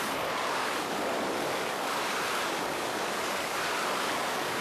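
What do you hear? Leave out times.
Wind buffeting a camera microphone on a tandem skydive: rushing air at the aircraft's open door.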